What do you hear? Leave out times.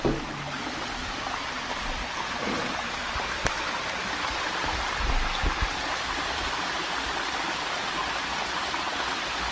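Water spilling over a small stepped concrete dam into a creek pool.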